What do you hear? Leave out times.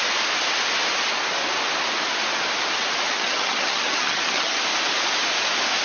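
Fukuroda Falls, a tall four-tiered waterfall, pouring over broad rock faces: a loud, steady rush of falling water.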